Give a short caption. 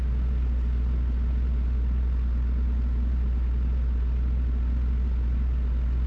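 A small boat's engine running steadily under way, a low hum that holds one pitch without change.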